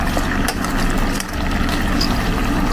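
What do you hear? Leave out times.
Fried chicken pieces being turned in bubbling sauce in a saucepan with metal tongs: the liquid sound of the sauce with light clicks of the tongs against the pan, over a steady low kitchen hum.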